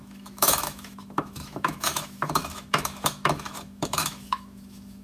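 Wooden pestle pounding and crushing allspice berries and a clove in a small wooden mortar: a quick, irregular run of sharp wooden knocks that stops a little over three and a half seconds in.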